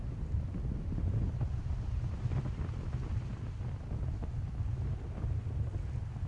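Wind from a paraglider's flight buffeting the microphone of the pilot's body-mounted camera: a steady, uneven low rumble of wind noise.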